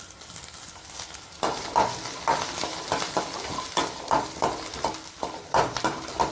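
Small onions (shallots) sizzling in oil in a stainless steel kadai. From about one and a half seconds in, a spatula stirs them, clinking and scraping against the pan about twice a second.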